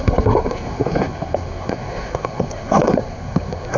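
A cardboard mailing box being handled and worked open by hand: scattered taps, scrapes and rustles, with a sharper knock about three seconds in.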